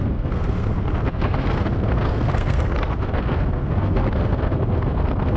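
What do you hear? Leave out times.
Loud, steady wind buffeting on a GoPro's microphone as the bicycle rides at about 25 mph.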